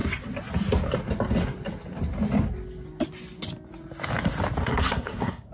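Paper and a clear plastic sleeve rustling and crinkling as they are handled, in several irregular bursts with small clicks, the loudest about four and a half seconds in.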